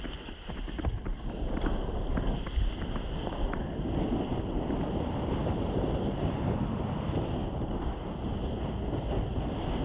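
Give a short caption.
Wind buffeting the microphone over rushing water and waves.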